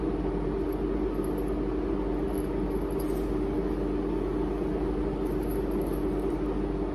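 Steady room hum and hiss with no change, as from a fan or the recording's background noise, and a few faint high ticks.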